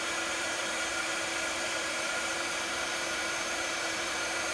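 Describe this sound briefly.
Embossing heat tool blowing hot air steadily with a low hum, melting white embossing powder on cardstock as it is heated from the back of the card.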